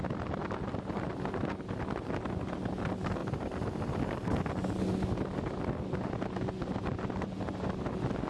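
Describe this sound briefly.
A rigid inflatable boat's engine running with a steady, unchanging hum, with wind buffeting the microphone.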